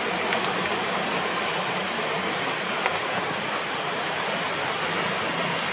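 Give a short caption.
Steady outdoor background noise: an even hiss with a thin, unbroken high-pitched whine through it, and a couple of faint clicks.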